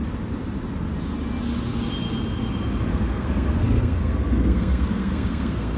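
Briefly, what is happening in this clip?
City buses running at a busway station.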